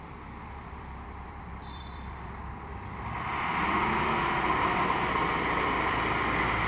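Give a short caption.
Diesel engines of a heavily loaded multi-axle truck and a JCB excavator labour as the excavator pushes the stuck truck up a steep dirt slope.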